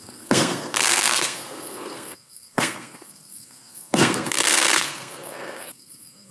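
Consumer fireworks firing: four sharp launch bangs, spaced irregularly about one to two seconds apart. After two of them comes about a second of loud hissing crackle as the shot bursts into crackling stars.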